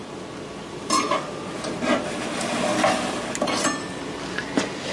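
A metal baking tray scraping along a toaster oven's wire rack as it is slid out, with several light clinks and knocks.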